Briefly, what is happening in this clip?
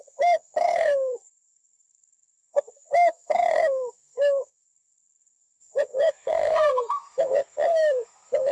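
Mixed calls of spotted doves, red collared doves and zebra doves: phrases of short cooing notes in groups, broken by brief silences.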